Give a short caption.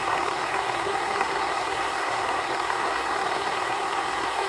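8mm film projector running: a steady mechanical whir and light clatter from its motor and film transport, with no change throughout.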